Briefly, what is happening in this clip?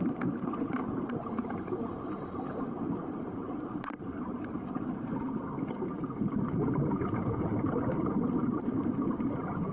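Underwater sound around scuba divers: a steady low rumble, with three bursts of bubbling hiss from divers' exhaled regulator bubbles and a few sharp clicks.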